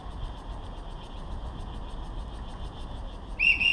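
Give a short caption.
Two short, high whistle blasts.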